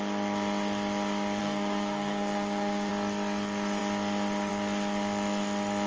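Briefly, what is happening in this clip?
Old milling machine cutting cold rolled steel with a homemade two-insert APMT carbide cutter, running steadily.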